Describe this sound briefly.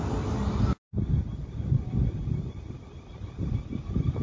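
South Western Railway electric multiple unit running into the platform.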